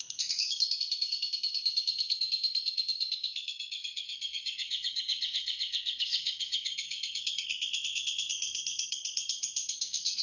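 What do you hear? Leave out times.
Lovebird 'ngekek': a long, unbroken, high-pitched chattering trill.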